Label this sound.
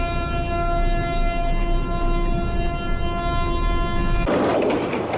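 train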